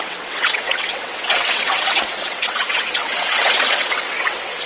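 River water rushing over rocks, with splashing from a child moving in the current, louder in short surges.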